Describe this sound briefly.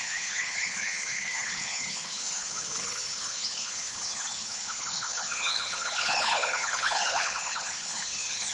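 Outdoor birdsong: assorted short bird calls and downward-sweeping cries.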